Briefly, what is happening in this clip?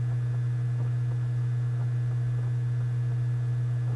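Steady low electrical hum.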